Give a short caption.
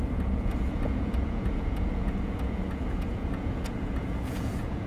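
Car engine and road noise heard inside the cabin, easing off slightly as the car slows from about 25 mph to about 10 mph, with the turn signal ticking.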